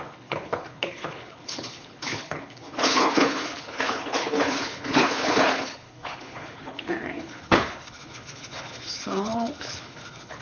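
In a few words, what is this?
spoon stirring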